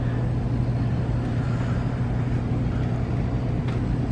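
Steady low hum and hiss of a store interior's background noise, with a light click about three and a half seconds in.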